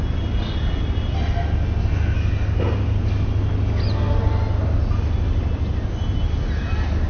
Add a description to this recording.
General city ambiance recorded from the flat roof of the very interesting old mosque in Delhi.